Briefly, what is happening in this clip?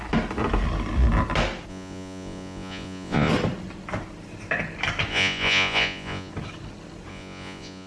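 Knocks and clicks of kitchen utensils and a plastic bottle cap handled on a stainless steel counter.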